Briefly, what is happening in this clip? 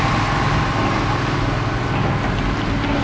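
A White 4-225 tractor's turbocharged Caterpillar 3208 V8 diesel runs steadily under load while the disc harrow's blades cut the soil and crunch through corn stalks, a dense crackling rush over the engine's drone.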